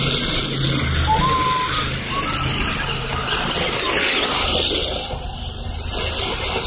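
RC drift car sliding around on asphalt: a hissing whine of the electric motor and hard drift tyres scrubbing across the pavement, swelling as the car sweeps past close by about three and a half seconds in and fading as it moves off.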